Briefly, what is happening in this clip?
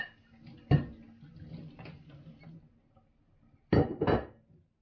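Plates and dishes clattering and clinking in a kitchen sink during washing up by hand: a string of sharp knocks.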